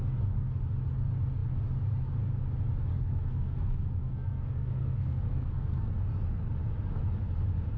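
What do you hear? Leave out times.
Steady low rumble of road and engine noise inside a moving car's cabin.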